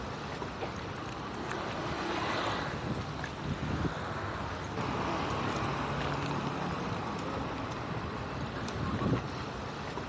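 Outdoor ambience: wind buffeting the microphone over a steady background of road traffic.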